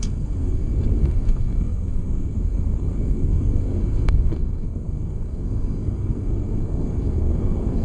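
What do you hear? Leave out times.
Ford Mondeo ST220 with its 3.0 V6 driving at a relaxed pace, heard from inside the cabin: a steady low engine and road rumble, with the engine itself quiet under light load.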